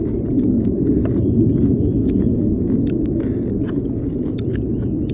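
Close-up chewing of rice and curry, with scattered mouth clicks and spoon taps, over a steady low rumble.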